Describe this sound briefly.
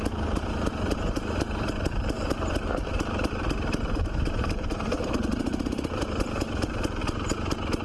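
Dirt bike engine running steadily as the motorcycle is ridden along a rough dirt trail.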